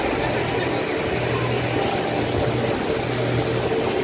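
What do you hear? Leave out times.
Motor launch running at speed on a river: a steady engine drone that swells and eases slightly, with water rushing and churning in the wake along the hull.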